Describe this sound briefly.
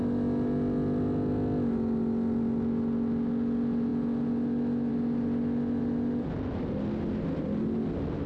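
Unlimited Trophy Truck engine running hard at high, steady revs at race speed, heard on board, with a few brief dips in pitch as the throttle eases.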